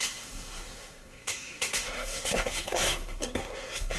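Light plastic clicks and knocks from a card in a magnetic one-touch holder being handled, a few scattered taps with quiet between them.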